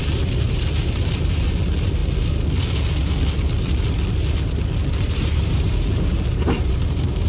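Car driving on a wet road in heavy rain, heard from inside the cabin: a steady low road-and-engine rumble with the hiss of rain on the windshield.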